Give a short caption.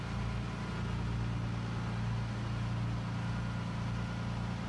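Diesel engine of a mobile crane running at raised revs while it hoists a heavy suspended load.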